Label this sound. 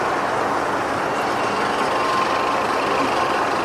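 reversing alarm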